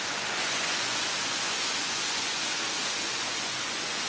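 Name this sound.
snowfall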